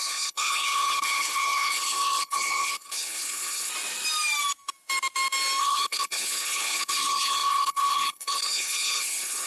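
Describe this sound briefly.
An electric power tool's motor running with a steady high-pitched whine whose pitch sags slightly now and then, as under changing load.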